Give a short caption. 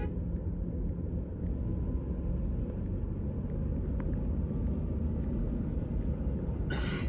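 Steady low road and engine rumble heard from inside a moving car's cabin.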